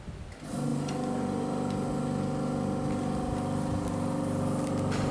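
M16 vacuum sealer's vacuum pump motor starting about half a second in and then running steadily, drawing the air out of the bag.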